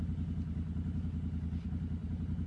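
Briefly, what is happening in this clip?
An engine running steadily at an even speed, a low pulsing hum with no revving.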